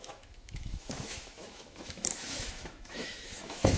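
Styrofoam packing blocks being handled and shifted, with soft scraping and rubbing and a few light knocks, then a heavy thump near the end as the stack is set down.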